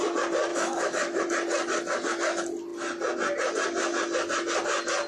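A blade sawing back and forth through the paper tube of a skyshot firecracker: quick, even scraping strokes, about six or seven a second, with a short break about two and a half seconds in.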